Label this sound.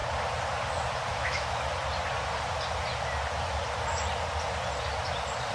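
outdoor ambience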